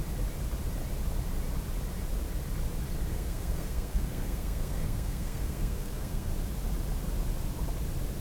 Soundscapes > Urban
Quinzano Verona Distant amb2
The distant rumble of Verona, Italy, recorded from the heights of Quinzano hills in the afternoon of the january 1st. Low roar of the city, a few, very distant sounds from neighbours, construction site, dogs, some firecrackers. Wide AB omni stereo, recorded with 2 x EM272 Micbooster microphones & Tascam FR-AV2